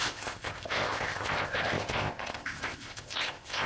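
Sheets of paper rustling and tapping in short, irregular handlings: the pages of a hand-written paper book being turned.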